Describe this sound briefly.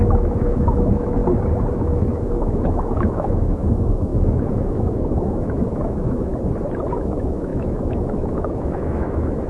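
Muffled underwater sound of shallow water heard through a submerged camera: a steady low rumble of moving water with scattered faint clicks.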